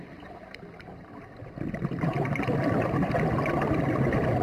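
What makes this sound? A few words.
scuba bubbles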